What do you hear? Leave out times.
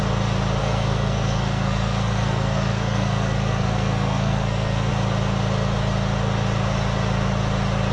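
Bulldozer diesel engine running steadily at a constant speed, a low even drone with no revving.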